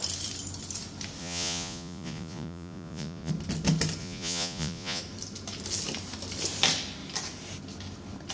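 A bunch of keys jangling and clinking against the elevator's metal control panel while a key is fitted into the priority-service (Vorzug) key switch, giving many small sharp clicks throughout.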